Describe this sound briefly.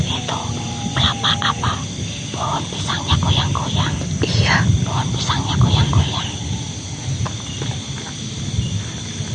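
Night insects trilling steadily in a high, even chorus, over irregular crackling and rustling of undergrowth being pushed through and struck, with low rumbling handling noise on the microphone.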